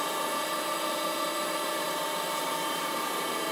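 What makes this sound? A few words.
milling machine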